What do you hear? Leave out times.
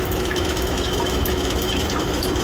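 A young cat licking water from a wet hand: a few faint, soft wet clicks over quiet room noise.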